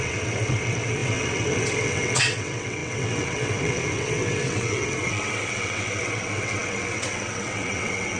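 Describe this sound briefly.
Plastic clicks, knocks and snaps from the casing and front panel of a split-type air-conditioner indoor unit being handled and pried apart, scattered and irregular over a steady low hum.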